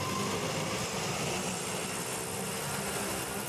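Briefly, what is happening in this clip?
Single-engine turboprop skydiving plane running on the ground: a steady turbine whine over the drone of the propeller.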